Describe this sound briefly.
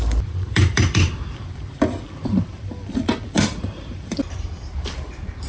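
Metal kitchenware handled during cooking: aluminium pots, a colander and utensils clank and clink.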